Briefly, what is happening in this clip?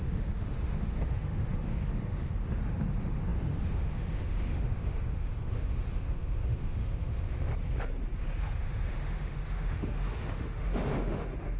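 Wind buffeting the microphone of a camera on a moving vehicle, a dense low rumble with road noise underneath.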